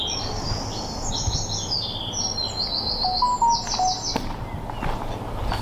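A small songbird singing: rapid, high trilled phrases one after another, with a short break a little past the middle before it starts again more quietly.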